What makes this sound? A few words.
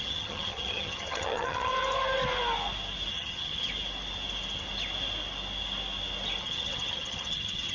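hyena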